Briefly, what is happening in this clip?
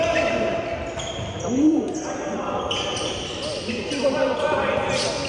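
A basketball bouncing and being dribbled on a hardwood gym floor, with players' shoes and scattered impacts, in an echoing hall. People's voices call out throughout, and the words are not made out.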